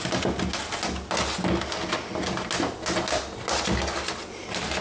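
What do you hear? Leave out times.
Apple halves, onion wedges and carrot sticks being shifted and set down on an aluminium sheet pan, giving irregular light taps and clicks of produce and fingers against the metal.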